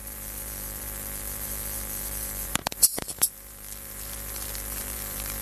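Steady electrical mains hum and buzz, with a short burst of crackling clicks about two and a half seconds in and a single click near the end.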